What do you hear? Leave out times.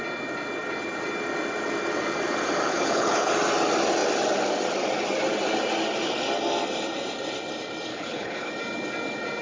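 A rail vehicle running on the nearby track, with steady high-pitched ringing tones throughout.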